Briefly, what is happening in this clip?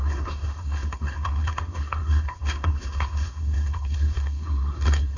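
Small screws being turned into a plastic RC car chassis with a hex driver: many small irregular clicks and short creaks as the threads bite, over a steady low hum.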